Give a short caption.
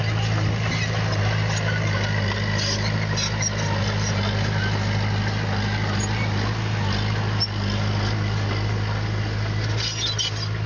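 Bulldozer diesel engine running steadily under work.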